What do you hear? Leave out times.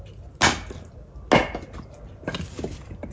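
Split firewood logs knocking and clattering as they are thrown onto a woodpile: about six sharp wooden knocks at irregular intervals, with a few fainter clunks between them.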